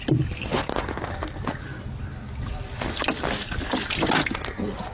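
Irregular knocks, clatter and water sloshing in a small wooden fishing boat, with the loudest knocks about half a second in and again around three to four seconds in.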